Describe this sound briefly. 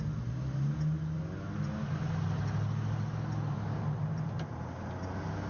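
The 327 small-block V8 of a 1968 Chevrolet Camaro RS heard from inside the cabin while driving.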